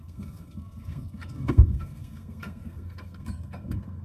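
Scattered clicks and knocks of metal tools and parts during work on a motorhome's engine, with one louder thump about two seconds in, over a low steady hum.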